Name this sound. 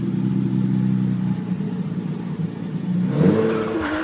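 car engine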